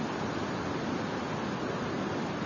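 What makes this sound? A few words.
dam spillway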